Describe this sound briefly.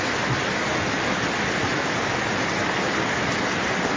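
Muddy floodwater from a small stream, swollen by days of rain, rushing down a village street as a steady torrent.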